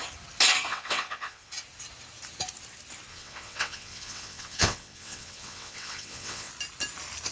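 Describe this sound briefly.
Sharp metallic clanks from the steel rods of a soil-sounding borehole being worked by hand: about six separate knocks.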